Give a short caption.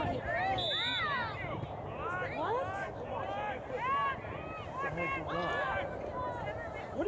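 Overlapping shouts and calls of girls' voices across a soccer field, mostly distant and unintelligible.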